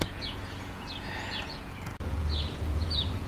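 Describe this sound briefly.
Small birds chirping in short, repeated calls over outdoor background noise.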